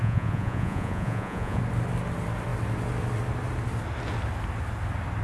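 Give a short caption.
Breath blown into a tinder bundle that holds a hand-drill friction-fire coal, coaxing the coal to spread and catch, over a low steady rumble.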